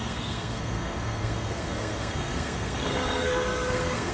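Street traffic on a flooded road: a steady wash of engine and water noise, with a car horn sounding for about a second near the end.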